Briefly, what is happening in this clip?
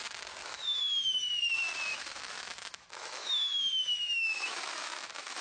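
Fireworks.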